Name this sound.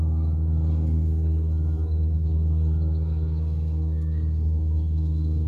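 motor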